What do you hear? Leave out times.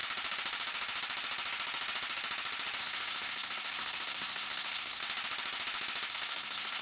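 Prototype Shoei MG42 airsoft electric gun with a high-cycle motor firing full-auto in long continuous bursts, a fast rattle of the gearbox cycling.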